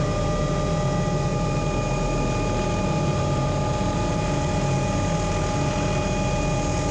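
Small turbine helicopter running, heard from inside the open cockpit: a steady whine over a loud low rumble from the engine and rotor as it prepares for and begins its takeoff. About seven seconds in the sound steps down a little.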